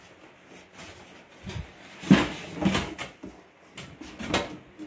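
An electric oven being lifted out of its cardboard box, the box and packing scraping and bumping in a few short knocks, the loudest about two seconds in.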